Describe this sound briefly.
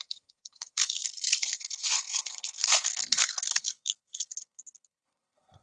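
Foil wrapper of a Topps trading-card pack being torn open and crinkled.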